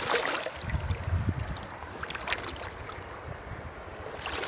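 Shallow river water sloshing and splashing around hands held in the current, as a caught trout is held in the shallows to revive before release. A few short splashes come near the start, in the middle and near the end, with a low rumble about a second in.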